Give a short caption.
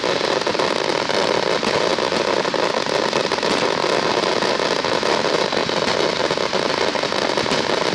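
Finale barrage of aerial fireworks (a starmine): overlapping shell bursts and crackling stars merge into one dense, unbroken noise at a steady level.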